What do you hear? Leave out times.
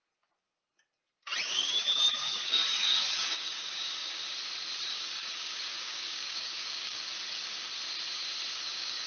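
A few light clicks.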